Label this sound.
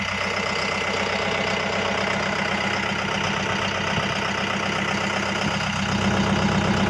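tractor engine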